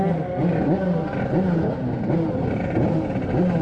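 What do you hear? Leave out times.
Tuned two-stroke racing moped engine with an expansion-chamber exhaust, revved repeatedly while standing still.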